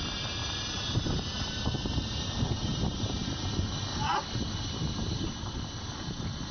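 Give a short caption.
Electric cart driving along a paved path: steady tyre rumble and wind buffeting the microphone, with a faint high whine from the electric drive.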